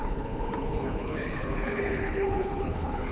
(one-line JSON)
{"title": "Marienplatz, Munich, Germany - soundwalk", "date": "2014-05-11 12:14:00", "description": "walking in the plaza", "latitude": "48.14", "longitude": "11.58", "altitude": "524", "timezone": "Europe/Berlin"}